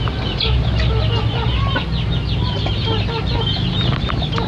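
A crowded flock of young Indonesian kampung chickens cheeping continuously in the coop, many short high chirps overlapping. A couple of sharp clicks come about four seconds in.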